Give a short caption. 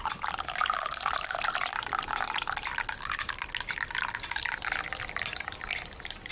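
A click.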